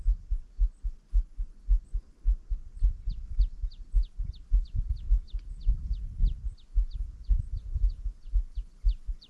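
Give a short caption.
Rapid, irregular low thumps throughout.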